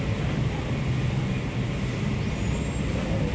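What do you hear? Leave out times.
Steady loud industrial machinery noise with a low hum, as a forklift drives up and manoeuvres, with faint whining glides from its motor and hydraulics.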